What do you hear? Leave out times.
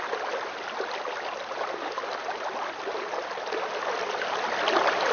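Water running and splashing as it spills through the stone pools of a fish ladder.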